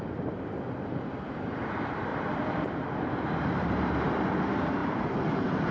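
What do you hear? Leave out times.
Diesel truck engines running under load as semi trucks pull away: first a Peterbilt tractor hauling a multi-axle trailer.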